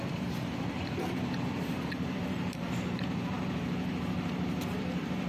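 A steady low mechanical hum, with a short knock right at the start and a few faint ticks.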